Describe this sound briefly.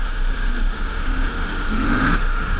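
Dirt bike engine revving hard on a steep sand hill climb, its revs rising in several surges.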